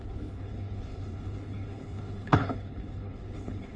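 A single sharp clink of kitchenware about two and a half seconds in, a plate or the stainless steel pot being knocked as they are handled, over a low steady hum.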